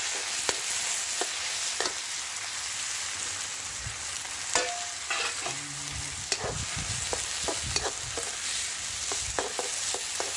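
Sliced onions sizzling in hot oil in an iron kadai. A steel ladle stirs them, scraping and clicking against the pan every second or so.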